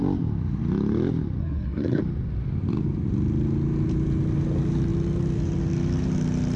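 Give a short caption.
Honda 500 ATV's single-cylinder engine running while riding, its pitch mostly steady.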